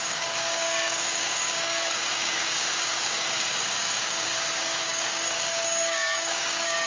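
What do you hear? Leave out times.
Festool plunge router running at full speed with a steady high whine, its long half-inch straight bit plunging into a maple mallet head.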